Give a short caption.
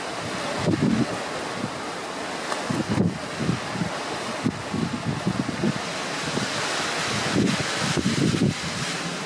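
Wind buffeting the microphone in irregular gusts, heard as uneven low rumbles over a steady rush of wind.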